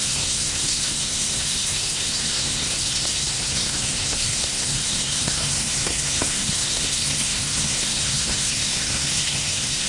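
Two smash burger patties frying in hot oil in a small frying pan: a steady sizzle with a few faint pops.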